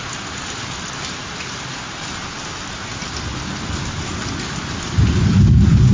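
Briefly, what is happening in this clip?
Steady rain hissing through a thunderstorm, with rolling thunder.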